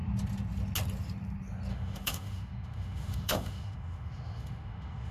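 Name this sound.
hand tool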